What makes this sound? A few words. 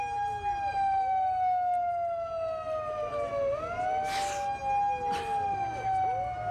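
siren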